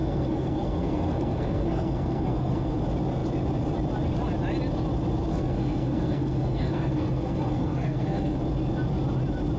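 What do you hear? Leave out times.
Steady cabin noise of a Boeing 757-200 in descent, heard from a window seat over the wing: the engines and the air rushing past make an even, unchanging roar, with a faint steady high whine above it.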